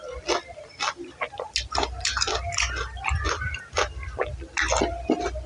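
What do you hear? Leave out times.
Close-up eating sounds of pani puri: wet chewing with many sharp crunches and clicks as the crisp fried puri shells break in the mouth.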